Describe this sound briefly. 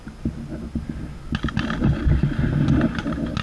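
Handling noise on a shotgun-mounted action camera as the gun is moved low through grass: irregular dull thumps and rumble, with a few sharp clicks. No shot is fired.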